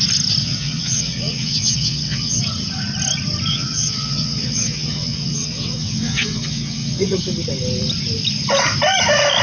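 A rooster crows once, about eight and a half seconds in, lasting about a second and a half, over a steady high buzz of insects and a few faint bird chirps.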